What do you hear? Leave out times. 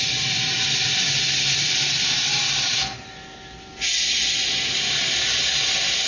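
Aerosol can of Great Stuff polyurethane expanding foam dispensing through its straw nozzle.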